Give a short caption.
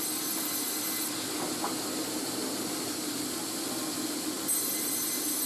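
Sawmill log-handling machinery running: chain conveyors and rollers moving debarked logs, a steady mechanical din with a hum and a high whine that comes and goes. Occasional knocks sound as logs shift on the steel.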